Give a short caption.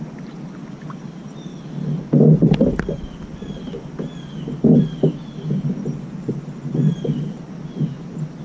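Knocks and bumps of fishing tackle and the plastic paddle-boat hull while a hooked bass is played.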